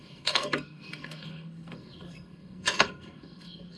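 Light metallic clicks and knocks of the telescoping pushrod cover tubes and pushrods on a Harley-Davidson Ironhead engine being handled and pushed up by hand: a few short clicks about half a second in and a sharper single knock about three seconds in.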